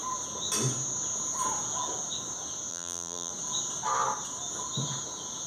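Crickets chirring steadily at a high pitch, with a single sharp click about a second in.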